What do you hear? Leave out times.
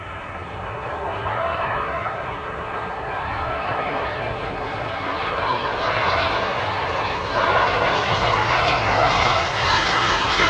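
Airbus A320 jet engines (IAE V2500 turbofans) running at landing power as the airliner approaches, passes close by and rolls out after touchdown.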